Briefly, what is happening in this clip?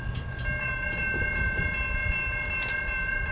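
Railroad grade-crossing warning bell ringing in quick, even strikes as the signal activates.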